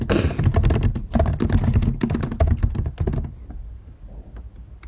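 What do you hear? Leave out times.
Typing on a computer keyboard: runs of rapid key clicks broken by short pauses, with a few louder single key strikes.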